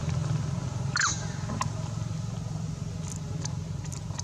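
A steady low mechanical hum, like a nearby engine running, with one short high squeak about a second in and a few faint clicks after it.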